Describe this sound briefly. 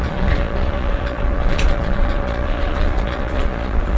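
Van Hool ExquiCity bi-articulated electric bus driving, heard from the driver's seat: a low drivetrain and road rumble with a steady whine over it, and scattered clicks and rattles from the cabin.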